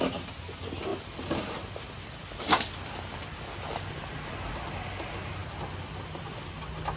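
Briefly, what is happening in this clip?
Hand-tool and trim handling: scattered clicks, scrapes and small knocks of a socket and screw against the plastic bumper and headlight mounts as the lower screw is felt for underneath.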